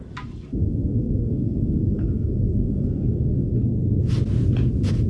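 Steady low rumble that starts abruptly about a second in and holds, with a few faint ticks near the end.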